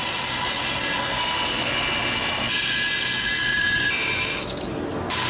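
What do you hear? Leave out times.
Vertical bandsaw cutting thin aluminum sheet: a loud, steady rasp of the blade through the metal, carrying high ringing tones.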